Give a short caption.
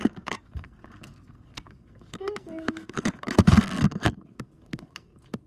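Handling noise on a phone's microphone: rubbing, scraping and crackling as the phone is grabbed and moved, in two loud stretches with sharp clicks between them.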